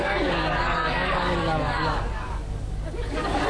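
Audience chatter, many voices at once, dying down about halfway through.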